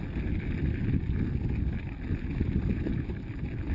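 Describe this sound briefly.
Bicycle ridden over rough, snowy trail ground: steady rumble and rattle of the tyres and bike, with wind on the microphone.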